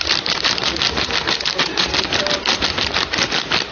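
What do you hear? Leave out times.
A packet of pancake flour being shaken out onto a ceramic plate.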